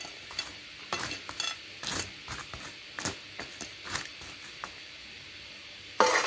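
A spatula scraping and tapping against a frying pan as crispy dried anchovies are scooped out, in scattered light clicks and scrapes. Two louder knocks with a brief ringing come in the last second and a half.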